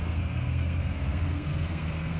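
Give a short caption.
Car engine and road noise heard from inside a moving car in heavy traffic: a steady low hum over tyre and traffic rush.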